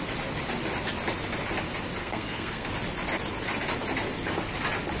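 Raw green papaya being peeled against a boti, the upright fixed blade of a Bengali kitchen: a steady run of small scraping, slicing strokes as the skin is shaved off.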